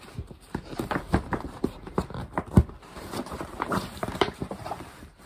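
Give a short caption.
Paper gift packaging being opened by hand: rustling and crinkling with irregular taps and knocks.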